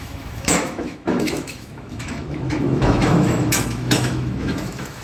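Several sharp metal clanks from the locking bars and handles of a steel shipping container's doors as they are worked by hand, over a steady background rumble.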